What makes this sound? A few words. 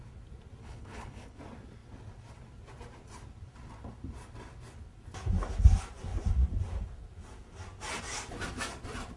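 paintbrush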